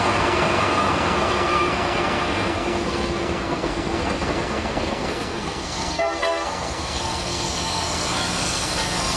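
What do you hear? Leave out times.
Alco diesel locomotives working a freight train, their engine drone growing louder as they approach.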